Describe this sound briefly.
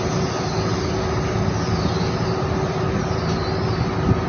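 VL10 electric locomotive standing with a steady electrical hum.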